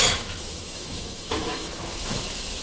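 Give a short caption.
Utensils clinking and scraping against dishes.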